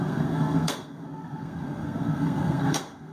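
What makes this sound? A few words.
hammer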